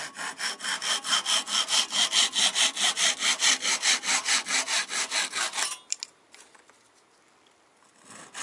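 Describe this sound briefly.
A hand saw cuts through a thin plywood strip in rapid, even back-and-forth strokes.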